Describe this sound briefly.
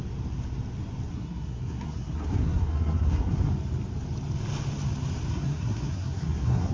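Engines of an 80-foot motor yacht (ocean cruiser) running at low speed as it pulls away from its berth.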